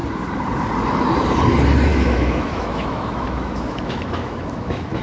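A motor vehicle driving past, its engine rumble and tyre noise swelling to a peak about one and a half seconds in and then slowly fading.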